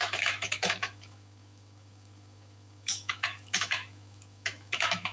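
Typing on a computer keyboard: quick key clicks in two bursts, with a pause of about two seconds between them.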